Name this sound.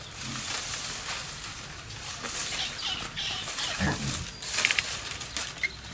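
chicken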